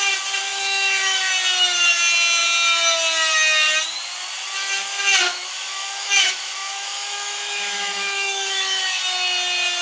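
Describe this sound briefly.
Handheld electric rotary tool running at high speed, its burr grinding and carving wood.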